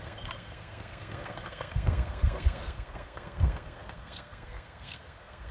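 Raw potatoes being cut into small pieces, heard as a few short, sharp, irregularly spaced cuts. Wind buffets the microphone in low rumbles about two seconds in and again a little after.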